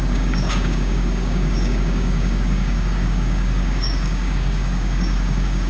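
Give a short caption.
Steady low hum and rumble of background machinery, with a few faint light clicks scattered through it.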